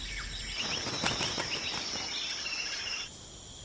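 Tropical rainforest ambience: a steady, high-pitched insect drone with a few faint chirps. About three seconds in it drops to a quieter background.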